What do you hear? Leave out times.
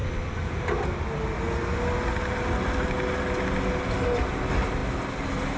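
Heavy-equipment diesel engine running steadily.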